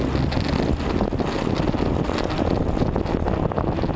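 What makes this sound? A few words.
wind noise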